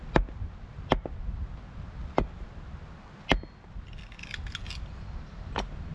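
Sharp wooden knocks from firewood work, five of them at uneven spacing about a second apart, with a brief high clatter just past the middle.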